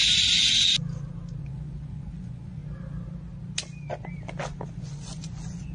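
A loud, steady high-pitched hiss that cuts off suddenly about half a second in, followed by light clicks and knocks of a tent pole being handled and fitted to the tent, with a few short bird calls in the background.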